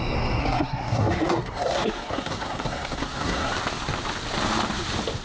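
A large bucket of ice water poured over a seated person, pouring and splashing heavily onto him and the deck. The splash starts about a second in and runs on, with one sharp knock about one and a half seconds in.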